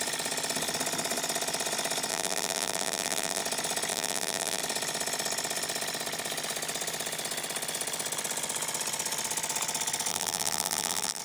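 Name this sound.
model steam engine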